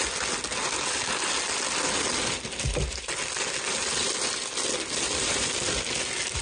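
Thin clear plastic bag crinkling and rustling as it is handled and two raw white bratwursts are pulled out of it, with a low thump about three seconds in.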